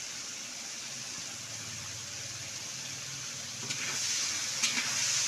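Whole pointed gourds frying in oil in a large iron wok, a steady sizzle that grows louder about three and a half seconds in, when the metal spatula is moved and clicks against the pan a couple of times.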